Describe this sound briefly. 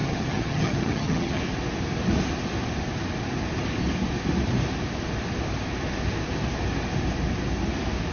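Moving commuter train heard from inside the passenger car: a steady low rumble.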